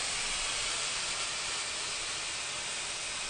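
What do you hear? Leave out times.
Compressed air hissing out of a Pierce fire engine's rear air suspension as the air dump lowers the rear end of the truck: a steady hiss that slowly eases off.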